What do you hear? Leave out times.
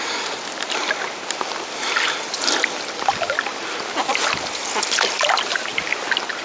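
Water splashing and trickling along a canoe's hull as it is paddled, with irregular small splashes and drips.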